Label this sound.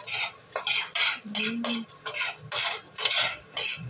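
stirring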